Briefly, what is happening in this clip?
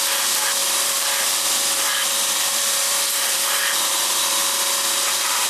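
Ameribrade belt grinder running, its abrasive belt hissing steadily as a steel knife guard is held against it and ground.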